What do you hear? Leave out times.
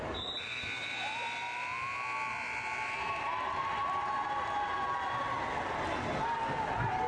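Gymnasium scoreboard horn sounding.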